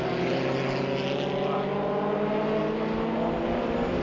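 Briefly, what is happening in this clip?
Several 1960s historic formula racing cars running through a corner one after another, their engine notes overlapping and rising and falling in pitch as each car accelerates and passes.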